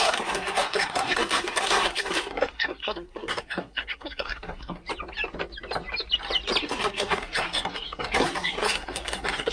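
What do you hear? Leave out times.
Young Golden Laced Polish chickens pecking and scratching at gravelly ground, a dense irregular patter of quick taps and clicks, with the birds' clucking calls mixed in.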